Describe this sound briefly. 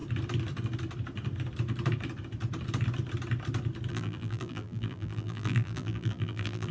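Mechanical keyboard with stock Cherry Brown switches, ABS double-shot keycaps and a metal switch plate in a plastic case, typed on fast and without pause: a dense, even run of key clacks.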